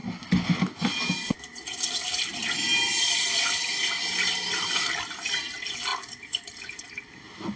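A few clicks and a sharp knock, then liquid trickling and splashing for about five seconds: diesel being poured into the lathe's headstock gearbox to flush out the old oil.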